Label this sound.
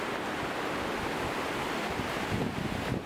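wind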